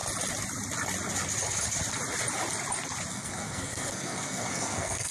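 Two dogs playing at a river's edge: soft dog noises and paws splashing through shallow water over a steady outdoor hiss.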